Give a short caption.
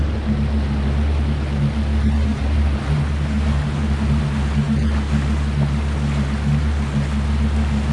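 A motorboat's engine running steadily at an even speed, with water rushing and splashing past the hull.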